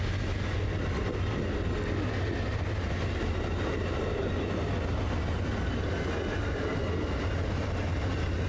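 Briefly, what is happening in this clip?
Amtrak passenger train passing close by.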